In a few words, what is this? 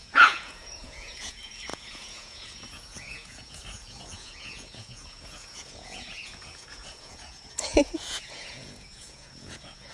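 dog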